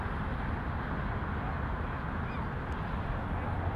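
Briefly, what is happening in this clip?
Low rumbling wind noise buffeting the microphone, with a few faint distant high calls now and then.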